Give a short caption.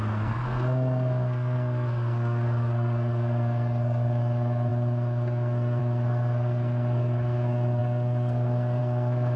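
Lexus IS350's 3.5-litre V6 heard right at the tailpipe through an HKS Hi Power catback exhaust and Invidia midpipe, a loud steady exhaust drone.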